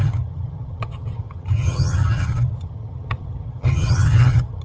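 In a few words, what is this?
knife sharpening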